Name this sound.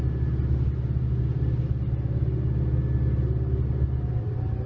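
bus engine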